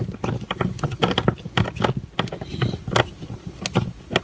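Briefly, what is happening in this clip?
Small Phillips screwdriver turning out the little screws in the plastic housing of a Mercedes outside-temperature display: irregular light clicks and scrapes of the tip in the screw heads and against the case, with handling of the unit.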